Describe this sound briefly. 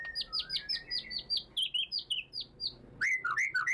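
White-rumped shama (murai batu) singing: a run of short, varied phrases of rapid repeated notes, trills and slurred whistles, with brief pauses between them.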